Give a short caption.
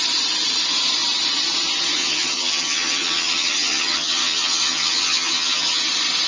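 Band sawmill running idle, not cutting: a steady, even machine whine and hum from its motor and blade.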